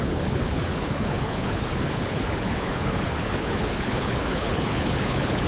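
Låtefoss waterfall and the whitewater rapids below it rushing: a loud, steady rush of falling and churning water.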